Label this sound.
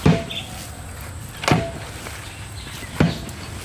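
cooking pot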